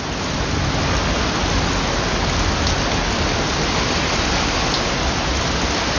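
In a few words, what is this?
rain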